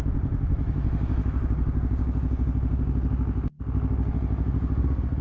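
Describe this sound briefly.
Honda CBR250RR parallel-twin engine running steadily through a Villan MV2 aftermarket exhaust, cruising at light throttle in fourth gear.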